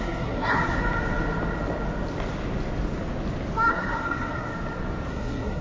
Oldenburg Hauptbahnhof, main station ambience, rush hour in corona/ covid-19 times
(Sony PCM D50, Primo EM172)